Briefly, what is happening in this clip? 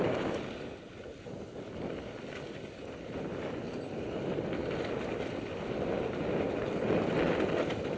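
Wind buffeting the microphone and mountain-bike tyres rolling over dirt and loose rock on a fast descent, with an occasional knock from the bike.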